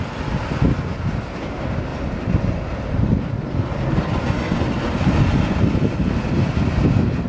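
Tank cars and boxcars of a mixed freight train rolling past on the rails, a steady rumble of wagon wheels with irregular low knocks.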